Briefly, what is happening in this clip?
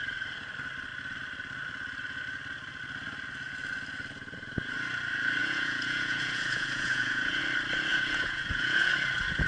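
Enduro motorcycle engine running under way, heard from the rider's helmet.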